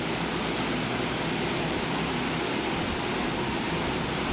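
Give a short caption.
Large rolling-road cooling fan blowing steadily, with the SEAT Ibiza FR TDI's diesel engine running at a steady speed beneath it, not revving.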